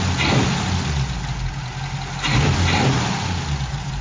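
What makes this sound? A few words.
car engine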